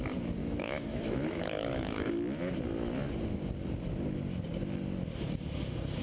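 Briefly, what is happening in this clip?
Motocross bike engine heard close up from the rider's helmet, revving up and down over and over as the rider accelerates, shifts and backs off along the track, with scattered short knocks and clatter from the ride.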